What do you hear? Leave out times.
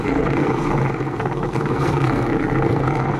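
Small motorized-bicycle kit engines running while being ridden, in several clips cut together.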